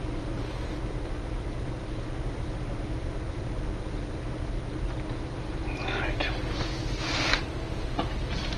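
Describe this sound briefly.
Steady low room hum.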